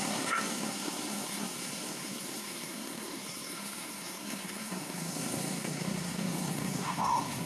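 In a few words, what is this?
vehicle engine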